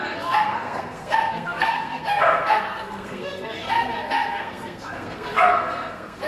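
Dog barking repeatedly in short, high yips, about one or two a second, while running an agility course.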